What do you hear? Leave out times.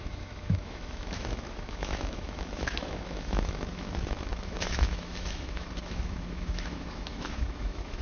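Irregular footsteps and small knocks on a debris-covered concrete floor, over a steady low rumble.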